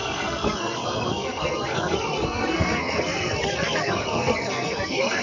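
Steady rushing noise of a vehicle driving along a flooded road in heavy rain: tyres running through standing water, along with rain and road noise.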